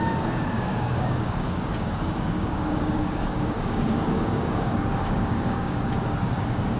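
Steady outdoor background noise with a low rumble like distant road traffic. A faint, thin call or tone rises above it briefly near the start.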